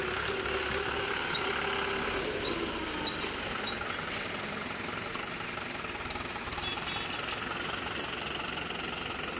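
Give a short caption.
Diesel engines of a Mahindra 475 DI tractor and an Escorts Digmax backhoe loader running.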